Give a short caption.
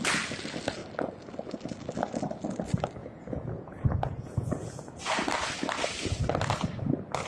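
Fireworks and firecrackers going off in a continual, irregular string of sharp bangs and crackles, many overlapping.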